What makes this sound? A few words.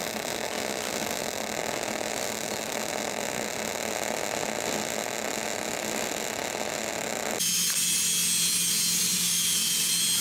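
MIG welder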